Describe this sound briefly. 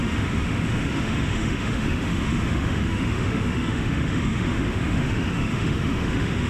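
Motorboat under way, its engine running steadily with water rushing in the churning wake.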